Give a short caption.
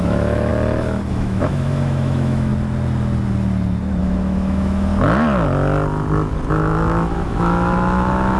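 Yamaha MT-07's 689 cc parallel-twin engine under way, its pitch climbing as it pulls through the gears several times and dropping back at each shift.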